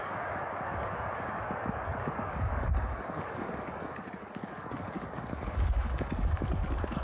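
Hoofbeats of two ridden horses on grass, faint at first and growing louder and quicker as they come closer, with one louder single thump about two and a half seconds in.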